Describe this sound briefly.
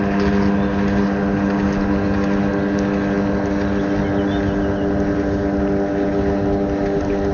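Small boat engine running steadily at low speed, an even drone.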